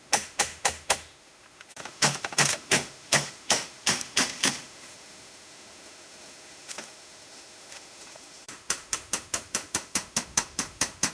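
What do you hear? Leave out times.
Hand-tool strikes on bamboo.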